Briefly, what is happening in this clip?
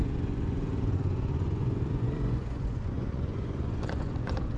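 City street traffic heard from a bicycle: motor vehicles running and passing over a steady low rumble, with scattered clicks and rattles.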